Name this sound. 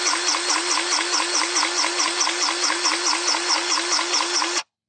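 grease gun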